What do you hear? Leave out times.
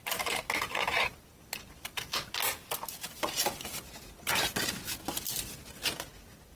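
Craft scissors snipping through patterned paper in runs of short cuts with brief pauses, the paper rustling as it is handled. The scissors are decorative-edge scissors cutting a wavy edge.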